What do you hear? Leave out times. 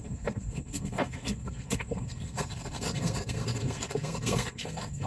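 Handling noise from plastic party cups and other items being picked up and set down on a wooden slab tabletop.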